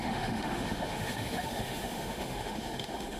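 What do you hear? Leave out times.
Scuba diver's regulator exhalations heard underwater.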